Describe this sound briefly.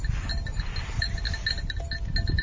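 Flock of sheep grazing.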